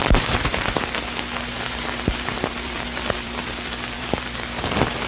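Surface noise of an old film soundtrack: steady hiss and a low hum, broken by scattered pops and clicks, the loudest about a quarter second in.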